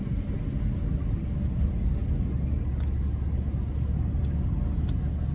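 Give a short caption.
Engine and road noise inside a moving van's cab, a steady low rumble.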